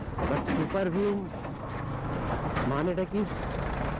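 Bajaj Pulsar NS200's single-cylinder engine running as the motorcycle rides along, a steady low rumble that grows a little louder in the second half. A man's voice breaks in briefly twice.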